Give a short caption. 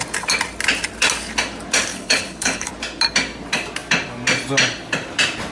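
Metal spoon clinking and scraping against a bowl while stirring granola with a creamy topping.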